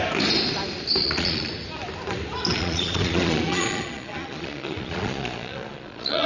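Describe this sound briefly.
Basketball dribbling on a hardwood gym floor, with players and spectators calling out in a large, echoing gym.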